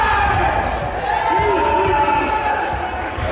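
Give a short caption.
Indoor volleyball rally: players calling out to each other, with sharp thuds of the ball being hit and landing on the hardwood floor, all echoing in a large gymnasium.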